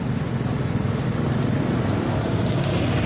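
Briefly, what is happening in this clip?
Road traffic: a steady low engine hum.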